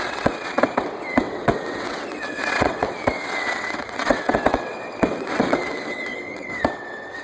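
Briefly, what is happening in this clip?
Aerial fireworks display.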